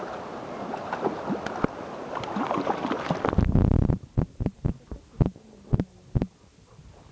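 Hooked brown trout splashing and thrashing in shallow river water. About three and a half seconds in, a loud low rumble as the camera plunges under the surface, followed by muffled underwater knocks about twice a second.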